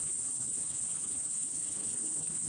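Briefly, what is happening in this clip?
Steady, high-pitched insect trilling of a field chorus, unbroken throughout.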